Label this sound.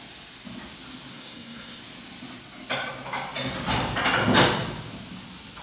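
dishes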